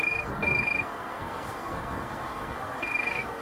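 Phone ringing in a double-ring pattern: two short high beeps, a pause of about two seconds, then two more, over steady outdoor background noise. It cuts off abruptly just before the end.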